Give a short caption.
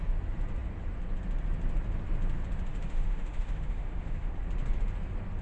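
Steady low rumble and rush of noise aboard a bulk carrier running through rough sea.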